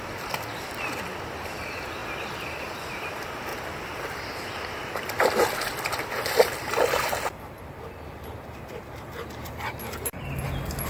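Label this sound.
dog splashing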